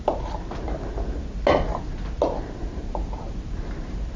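Knife and fork clinking and scraping against a ceramic mixing bowl as lard is cut into flour, a few scattered clicks with the sharpest about one and a half seconds in.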